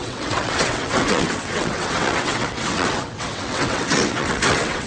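Bare feet stepping and shuffling on foam mats, with karate uniforms rustling. There are a couple of sharper thuds near the end.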